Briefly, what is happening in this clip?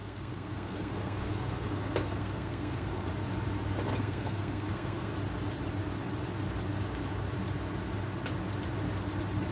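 Sliced red bell pepper and onion sizzling steadily in hot oil in a wok, stir-fried with a metal spatula that scrapes and clinks against the pan.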